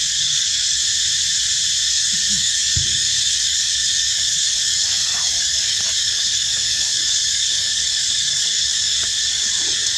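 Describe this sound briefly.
Steady chorus of insects: a continuous high-pitched drone at an even level.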